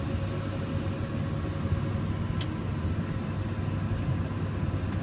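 Steady airliner cabin noise: an even, low rush of the engines and ventilation, with a faint steady hum and one small click about two seconds in.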